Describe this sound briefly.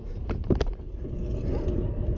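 Stunt scooter wheels rolling on skatepark concrete, a steady low rumble.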